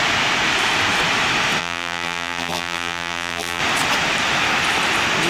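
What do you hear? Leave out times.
Steady rushing hiss of a waterfall heard from a distance across a gully, with a few faint ticks.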